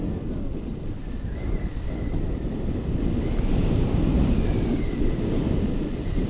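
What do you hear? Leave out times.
Airflow of paraglider flight buffeting the camera's microphone: a loud, rumbling wind noise that swells and eases in gusts.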